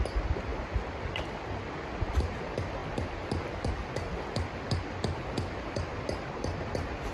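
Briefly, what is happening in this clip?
Metal tent stake being hammered into frozen ground at the corner of a tent.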